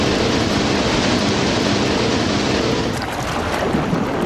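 A whale blowing at the surface: a long rushing, hissing exhalation over rough sea, thinning out a little past two and a half seconds in.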